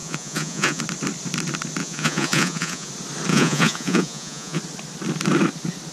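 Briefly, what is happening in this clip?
Irregular clicks, taps and scrapes as hands work a fishing rod and spinning reel close to a chest-mounted camera, over a steady high-pitched hiss.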